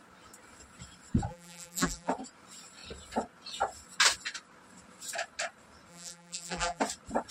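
Irregular rustles, scrapes and soft thumps of someone moving about on a bed while tidying the bedding, with a low thump about a second in.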